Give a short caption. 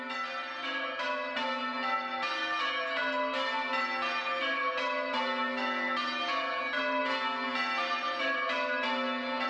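A ring of five church bells, tenor in A, being change-rung: an even, continuous rhythm of bell strokes.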